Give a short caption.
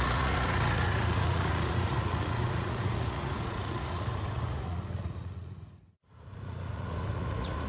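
Small automatic motor scooter riding past on a dirt track, its engine hum swelling as it approaches and fading as it goes.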